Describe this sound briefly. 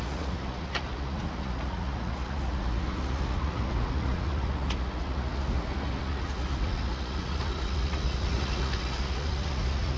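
Loud, low, gusting rumble of wind buffeting the microphone, over car and traffic noise in an open parking lot.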